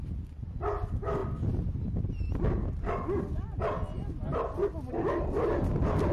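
Dogs barking and yelping in short, repeated calls over a steady low rumble of wind on the microphone.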